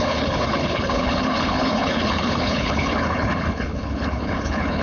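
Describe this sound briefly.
Heavy diesel earthmoving machinery running steadily, led by a Shantui crawler bulldozer's engine as it pushes rock, with a deep low hum and a dense, even rumble. A faint, thin high whine wavers above it.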